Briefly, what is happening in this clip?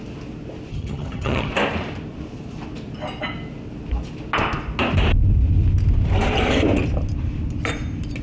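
Kitchen drawers and cabinet doors being opened and shut: a few sharp knocks.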